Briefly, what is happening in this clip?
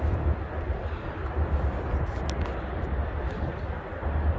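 Steady outdoor background noise: a low, uneven rumble with a faint wash of distant city sound above it.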